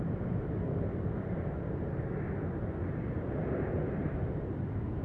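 Distant highway traffic: a steady, low wash of tyre and engine noise with slight swells as vehicles pass.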